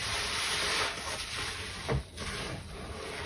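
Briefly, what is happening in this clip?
Soaked kitchen sponges squeezed and rubbed by hand in a thick foamy paste: soft wet squishing, with longer hissing squeezes of foam and scattered small pops and clicks.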